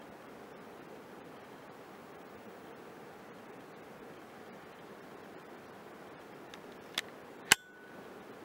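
Steady, even rushing noise, with two sharp clicks about half a second apart near the end, the second one louder.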